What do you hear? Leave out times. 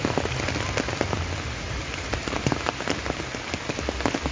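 Steady rain, with many close, sharp raindrop hits scattered through it.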